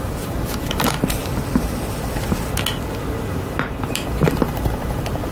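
Scattered small clicks and taps from handling a smartphone, about eight of them, the sharpest a little after a second in, over a faint steady hiss.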